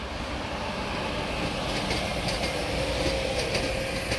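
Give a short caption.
NJ Transit passenger coaches rolling slowly past close by, their wheels clicking over rail joints in uneven clusters with a light squeal.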